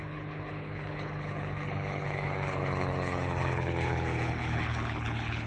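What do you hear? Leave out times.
Zlín Z 526 single-engine propeller aircraft flying aerobatics, its engine and propeller droning steadily.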